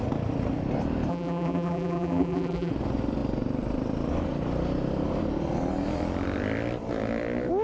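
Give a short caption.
Yamaha XT250's single-cylinder four-stroke engine running as the bike rides off and pulls along a dirt trail, the engine note shifting with the throttle.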